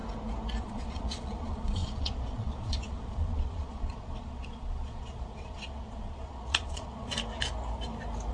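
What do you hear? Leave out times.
Knife blade scraping and clicking against the edge of a freshwater pearl mussel's shell as it is worked along the seam to pry the shell open. Faint scattered ticks.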